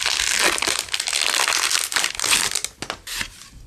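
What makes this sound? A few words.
card pack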